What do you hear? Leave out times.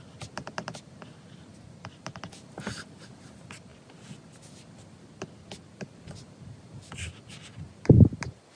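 Apple Pencil's plastic tip tapping and scratching on an iPad's glass screen during handwriting, in runs of quick clicks.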